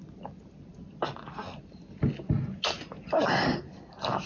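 Toddler sipping spinach and onion soup straight from a bowl held at his mouth, with a few short, noisy slurps; the loudest and longest comes about three and a half seconds in.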